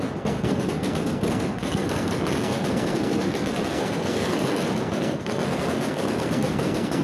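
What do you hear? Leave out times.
Long strings of firecrackers going off continuously: an unbroken, rapid crackle of bangs, as fast as machine-gun fire, that never lets up.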